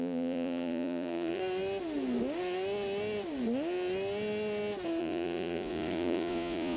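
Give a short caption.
Honda 600 engine of an Ape Proto racing three-wheeler, heard close up from on board, revving hard through a lap. The engine note climbs and falls again and again: it drops sharply when braking into corners and dips briefly at gear changes as it accelerates out.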